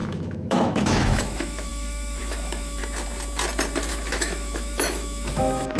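A couple of rustling, clattering bursts, then a steady low electrical hum with scattered small clicks and clinks of tools and parts being handled in a metal toolbox.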